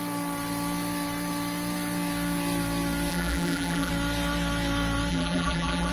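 Kobalt dual-action (random orbital) sander with an 80-grit disc running at a steady speed against a car door, a steady whine with a sanding hiss as it grinds the factory paint off over a dent.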